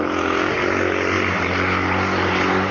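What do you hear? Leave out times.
Small rally cars (a Peugeot 106, a Fiat 126p and an Opel Corsa) take turns running hard through tight turns, engines revving up and down with rising and falling pitch, and tyres skidding on wet tarmac.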